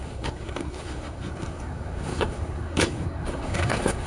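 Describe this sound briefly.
Paper rustling and crinkling as a folded instruction booklet is opened and its pages turned.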